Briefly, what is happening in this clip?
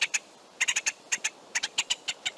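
Red-headed woodpecker calling.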